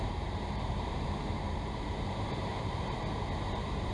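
Steady cabin noise of a Cessna 172 in flight: the propeller engine's drone mixed with rushing airflow, inside the cockpit. The engine is throttled back for the descent to final approach.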